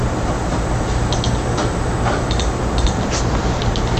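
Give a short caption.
Typing on a computer keyboard.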